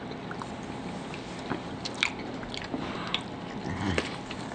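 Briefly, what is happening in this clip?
Close-miked biting and chewing of red hot sausage dogs in soft buns: wet mouth sounds with scattered small clicks and crunches.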